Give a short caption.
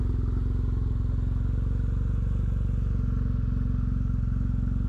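KTM 1290 Super Duke R's V-twin idling steadily at close range, with other motorcycles idling alongside.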